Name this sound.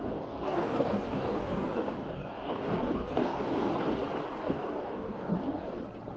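sea waves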